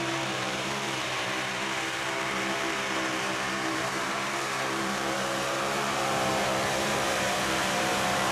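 Mini modified pulling tractor's supercharged engine running flat out at high, nearly steady revs under heavy load as it drags the weight-transfer sled, its pitch wavering slightly. It grows a little louder near the end.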